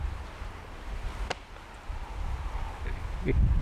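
Low wind rumble buffeting an outdoor microphone, with a single sharp click about one and a half seconds in and a brief voice sound near the end.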